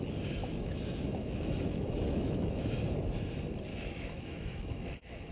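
Wind rushing over the microphone of a camera on a road bicycle riding at speed: a steady low rumble. It drops out for a moment about five seconds in.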